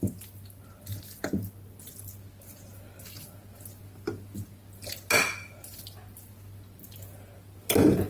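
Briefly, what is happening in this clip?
Metal fork clinking and scraping against a ceramic baking dish as chunks of boiled cauliflower and cheese are stirred together.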